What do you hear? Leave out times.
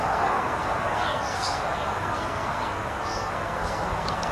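A horse's hoofbeats, muffled in soft arena dirt, under a steady hiss and low rumble, with scattered short bird chirps.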